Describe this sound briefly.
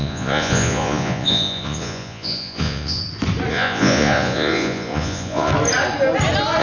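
A basketball bouncing on a gym floor, echoing in a large hall, amid the overlapping shouts and chatter of players and spectators.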